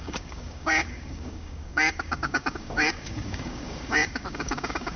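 Mallard hen quacks blown on a duck call: single loud quacks about a second apart, twice followed by a quick run of shorter, fading quacks, calling incoming ducks toward the decoys.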